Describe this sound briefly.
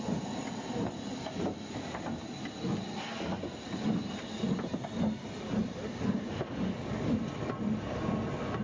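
LMS Jubilee class 4-6-0 steam locomotive 45690 Leander rolling slowly past, with steam hissing from its cylinder drain cocks.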